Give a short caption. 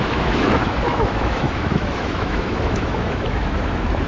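Water rushing and splashing around an inflatable raft tube as it comes off a water slide into the splash pool, with wind rumbling on the microphone.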